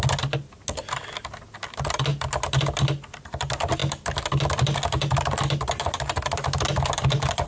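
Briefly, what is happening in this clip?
Fast touch typing on a Realforce 87U tenkeyless keyboard with Topre switches, rubber domes over springs: a deep, thumpy keystroke sound with no click.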